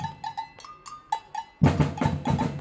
Samba grooves beim Eine-Welt-und-Umwelttag mit Sambanda Girassol.
mehr Aufnahmen und ein Interview hier:
Nordrhein-Westfalen, Deutschland, September 2020